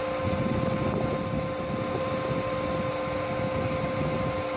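Steady electrical hum and whine from a running solar pump inverter and control panel, holding two even pitches over a steady rushing noise.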